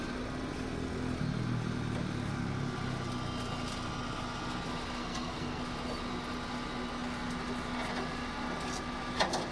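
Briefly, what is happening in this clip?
Doosan DH55 mini excavator's diesel engine running steadily while the hydraulics work the boom and bucket.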